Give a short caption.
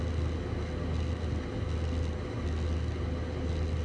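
John Deere 9570 combine running steadily while harvesting soybeans, heard from inside the cab: a loud, even drone of engine and threshing machinery with a low hum and a faint steady whine.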